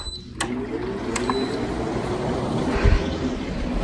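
Frigidaire through-the-wall air conditioner switched on: a short control-panel beep as the button is pressed, then the blower fan starts up, with a hiss that grows louder as it runs. A second short beep comes about one and a half seconds in, and a low thump about three seconds in.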